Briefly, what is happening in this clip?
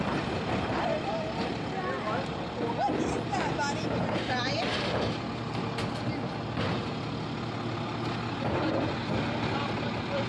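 A garbage truck's engine running steadily, under people talking and laughing, with a few sharp knocks.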